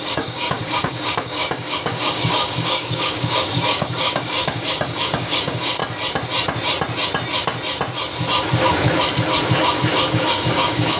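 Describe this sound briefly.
Mechanical power hammer pounding a red-hot steel blank for a chopper blade, striking in a rapid, steady run of blows.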